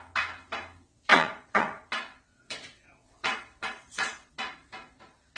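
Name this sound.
knocking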